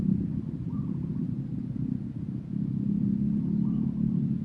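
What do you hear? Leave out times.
A steady low rumble, with a few faint, short high bird chirps over it.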